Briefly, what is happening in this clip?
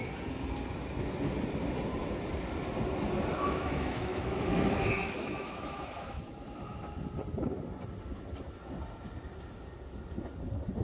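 Alstom-built CPTM electric train passing close along a platform.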